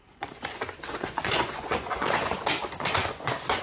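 Paper rustling and crinkling as printed wrapping paper is handled and pulled open. A dense run of crackles starts about half a second in.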